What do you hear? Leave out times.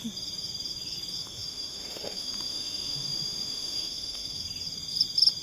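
Night insect chorus.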